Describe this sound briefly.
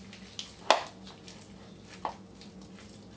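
A utensil stirring and pressing thick, creamy chicken pot pie filling with mixed vegetables in a bowl.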